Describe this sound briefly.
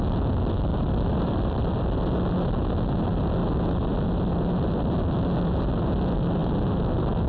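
Blade 350 QX quadcopter's four brushless motors and propellers, heard from the drone's own onboard camera while it hovers: a loud, unbroken drone with a hum that wavers slightly in pitch.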